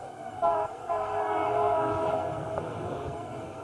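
A long horn blast, a chord of several steady notes held for a couple of seconds and then fading, over a low vehicle rumble.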